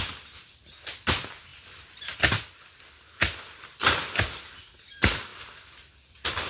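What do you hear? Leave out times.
A blade chopping at wood or brush.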